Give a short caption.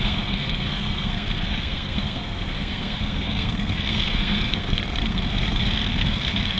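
Wind rushing and buffeting over the camera microphone during paraglider flight.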